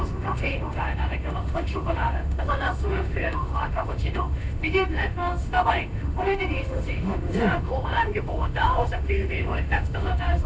Typical German Train: Annoying Catering Announcement
The German public trains seem to make more money with catering services than with their core business - allthough they deliver equially limited quality in both areas. As a result the audience has to listen to epic recitals of the current menu. These "catering announcements" are repeated after each stop and contain unintended comical effects when the staff reads texts monotonously that are meant to be delivered with enthusiasm and accentuation.